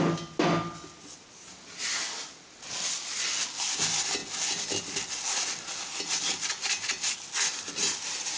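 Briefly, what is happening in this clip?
Hand scrubbing and wiping the aluminium clutch release bearing guide spigot of a bell housing.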